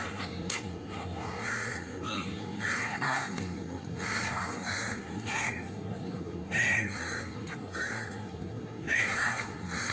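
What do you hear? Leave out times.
A flock of crows cawing, many harsh calls overlapping and following one another.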